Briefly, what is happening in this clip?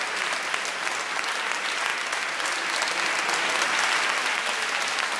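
Audience applause after a performance.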